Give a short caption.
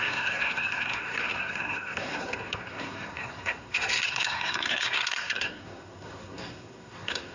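Small balls rolling and rattling down the tracks of a ball drop toy: a long stretch of rattling.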